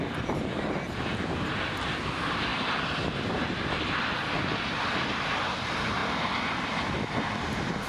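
Formation of US Navy Blue Angels F/A-18 Hornet jets flying past, a steady jet rush that grows brighter through the middle and then eases.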